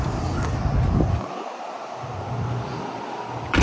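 The power trunk lid of a 2023 Tesla Model 3 closing after its button is pressed, ending in a single sharp thud near the end as the lid shuts and latches.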